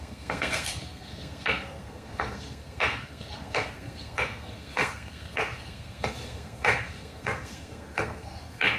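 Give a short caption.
Kitchen knife chopping tempeh on a wooden cutting board.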